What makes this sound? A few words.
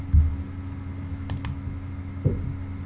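computer mouse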